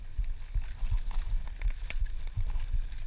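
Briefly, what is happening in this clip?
Mountain bike ridden fast over a rough dirt trail: rapid, irregular low thumps and wind buffeting on the microphone as the bike bounces over bumps and roots, with scattered sharp clicks from the bike.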